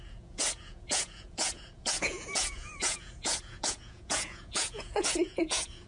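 A Sphynx cat making a fast, regular run of short, sharp bursts of breath, about two a second, with faint voice sounds under them in the second half.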